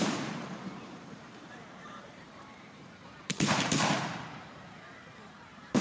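Aerial firework shells bursting, each a sharp bang trailing into a rolling echo. One comes just after the start, a quick cluster of three or four cracks follows about three and a half seconds in, and two more bangs about half a second apart come near the end.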